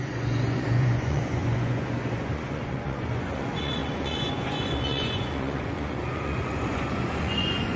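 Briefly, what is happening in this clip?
Busy street traffic.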